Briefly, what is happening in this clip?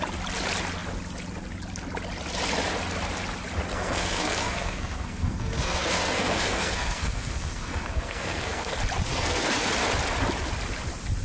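Ocean surf: waves washing in and drawing back in irregular swells of hiss, over a steady low hum.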